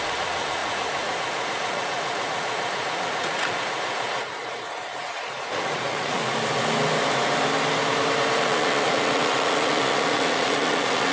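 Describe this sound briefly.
Diesel engine of a KiHa 40-series railcar idling steadily at the platform, with an even pitched hum.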